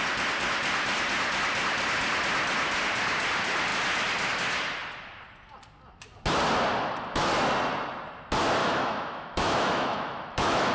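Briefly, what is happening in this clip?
A rifle and pistols firing rapidly together, echoing in an indoor shooting range.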